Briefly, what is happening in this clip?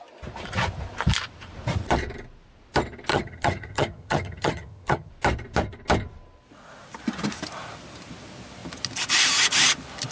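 Hammer blows: a few scattered knocks.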